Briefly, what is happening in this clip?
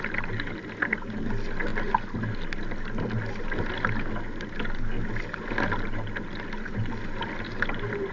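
Sprint kayak paddled hard at racing pace: double-bladed paddle strokes splashing into the water on alternating sides, with water rushing along the Nelo Vanquish hull.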